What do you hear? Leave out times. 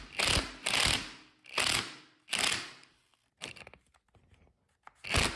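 Power driver unscrewing bolts in a series of short whirring bursts.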